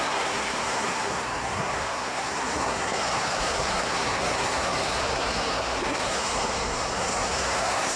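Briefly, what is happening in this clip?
Small waves washing onto a sandy beach, with wind buffeting the microphone in low gusts.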